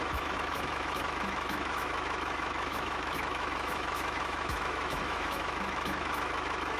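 Tractor engine idling steadily with a fast, even knock.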